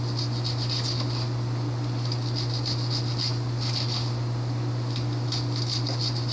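A knife cutting a white onion into fine pieces on a paper plate: runs of quick, soft tapping and crunching strokes that come in bursts with short pauses between. A steady low hum runs underneath.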